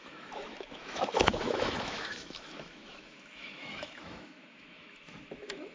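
A hooked Murray cod thrashing and splashing at the water's surface beside a kayak. The loudest flurry comes about a second in and lasts roughly a second, followed by smaller splashes and knocks.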